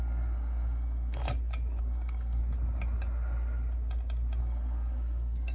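Light clicks and taps of small plastic dolls being picked up and set down on a metal tray, with one louder knock about a second in and a few quick clicks near the end.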